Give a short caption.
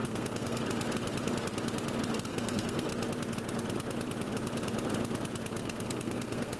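Briggs & Stratton single-cylinder four-stroke lawnmower engine running steadily with a fast pulsing beat.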